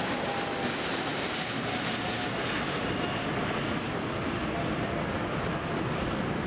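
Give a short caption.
Airbus A350's Rolls-Royce Trent XWB jet engines at take-off thrust as the airliner lifts off and climbs overhead: a steady, loud rushing noise with faint whining tones that slide slowly down in pitch as it passes.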